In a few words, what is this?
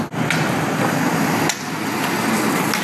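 skateboard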